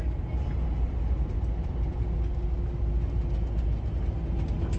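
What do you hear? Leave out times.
Steady low engine and road rumble heard from inside a moving tour bus.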